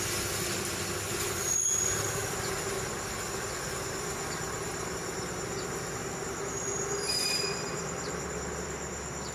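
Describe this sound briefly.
Passenger train's coaches rolling away at low speed, a steady rumble that slowly fades as the train leaves the station.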